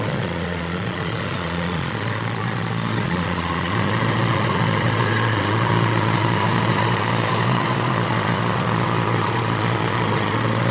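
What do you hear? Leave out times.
Sonalika DI 740 III tractor's diesel engine running steadily as it puddles a flooded paddy field on cage wheels, growing louder as it comes closer.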